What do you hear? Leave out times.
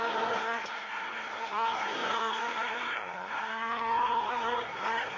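HPI MT2 nitro RC monster truck's small two-stroke glow engine at speed, its high whine rising and falling with the throttle and wavering quickly at full revs.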